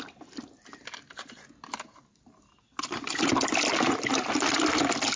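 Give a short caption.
A few light clicks and knocks of small plastic toy cars set down on stone paving.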